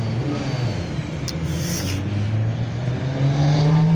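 A car engine running steadily at low revs, then its pitch climbing gradually over the last second or so as the revs rise. A short hiss sounds about halfway through.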